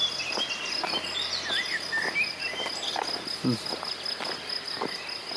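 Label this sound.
footsteps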